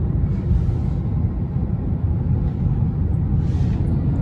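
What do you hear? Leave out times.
Steady low rumble inside the cabin of a 2021 Tesla Model 3 creeping forward at walking pace.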